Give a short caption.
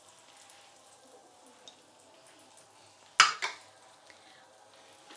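Gram-flour batter sizzling faintly in a thin film of oil in a shallow pan over a low flame, with fine crackles.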